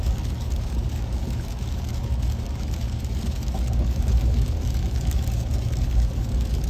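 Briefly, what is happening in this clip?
Steady low rumble of a car driving in heavy rain, heard from inside the cabin, with the hiss of tyres on wet pavement and rain on the car.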